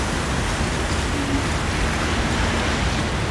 Brighton Marina, East Sussex, UK - Brighton Marina
light wind, fisherman working nearby. recorded on olympus ls11 with em272 clippy external mics.